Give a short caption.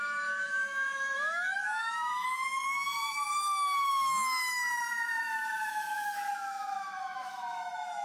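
Fire engine sirens wailing, with more than one siren rising and falling in pitch over each other and growing steadily louder as the engine approaches.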